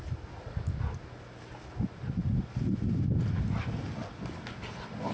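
Two Newfoundland dogs play-fighting, with low, irregular grunting and scuffling that is loudest about three seconds in.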